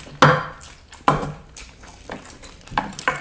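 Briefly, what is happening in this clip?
Masala Maggi instant noodles being eaten: cutlery clinking and scraping on plates, with chewing and slurping.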